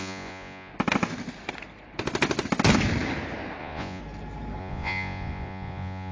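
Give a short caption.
Live fire from armoured vehicles' cannon and machine guns.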